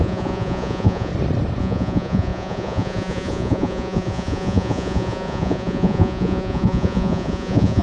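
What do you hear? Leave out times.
Motorcycle ride heard from the rider's own microphone: the engine running under way with road and wind noise on the microphone, growing gradually louder.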